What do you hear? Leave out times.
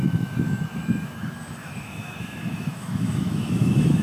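Electric motor and propeller of a ParkZone F4U-1A Corsair RC plane flying overhead: a high whine whose pitch slides slowly up and down as the plane passes. A gusty low rumble of wind on the microphone comes and goes over it.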